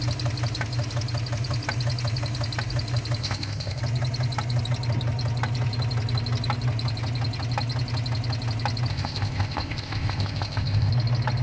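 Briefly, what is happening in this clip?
Pickup truck engine running at idle with a rapid, steady knocking from inside the engine, which the owner takes for a blown engine. The sound dips.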